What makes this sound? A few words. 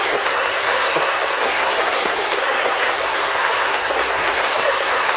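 rapids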